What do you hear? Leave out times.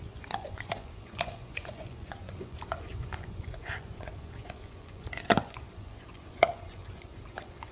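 Pit bull chewing and gnawing a bone: irregular sharp crunches and clicks of teeth on bone.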